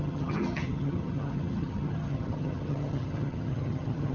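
Steady low electrical hum from the refrigerated drink coolers in a convenience store, with a brief sharper sound about half a second in.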